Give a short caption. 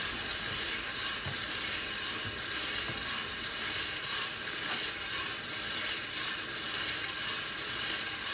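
Hottop home drum coffee roaster running early in the roast: its motor and fan whir steadily while pale coffee beans rattle and tumble in the rotating drum.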